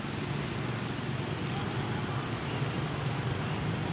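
Steady low engine drone of road traffic.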